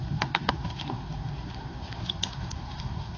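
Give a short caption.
Squirrel gnawing on food held in its paws.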